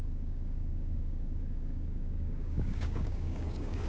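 Steady low rumble of a motor vehicle in traffic, with a few faint clicks near the end.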